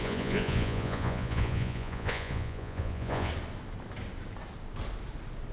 Limburg an der Lahn, ICE station - entrance hall ambience
ICE station Limburg, entrance hall ambience. this is a quite strange station, no shops, bars, cafes etc., just a quickly built hall, very uncomfortable, mainly for commuters. some high speed trains from Cologne to Frankfurt stop here, connecting the country side with the centers.
(Sony PCM D50, OKMII)
Limburg, Germany